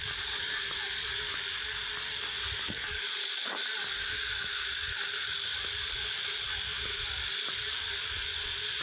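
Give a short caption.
Night chorus of crickets and frogs: a steady, high trilling that does not change.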